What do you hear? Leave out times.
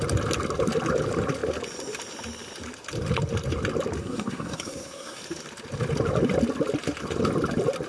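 Scuba diver breathing through a regulator, heard underwater.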